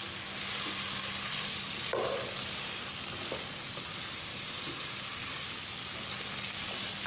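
Potato and carrot pieces frying in ghee and spice masala in a pot, sizzling steadily as a wooden spoon stirs and turns them. One sharp knock comes about one and a half seconds in, with a few fainter clicks later.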